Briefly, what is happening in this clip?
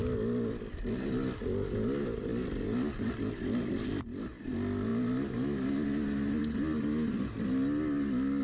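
Yamaha YZ250X two-stroke dirt bike engine being ridden, its pitch rising and falling as the throttle is worked on and off. The throttle is shut briefly a few times.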